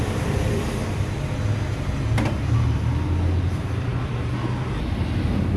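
Steady low engine rumble of a vehicle idling, with one sharp click about two seconds in.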